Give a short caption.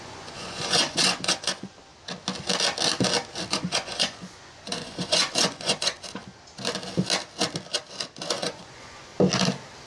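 An iron hammer head grinding and scraping a heap of sugar and potassium permanganate crystals against a hard tabletop, in bursts of rapid rubbing strokes with short pauses, to set the mixture alight by friction.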